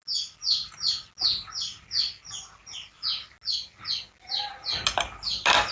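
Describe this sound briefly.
A bird calling faintly in the background.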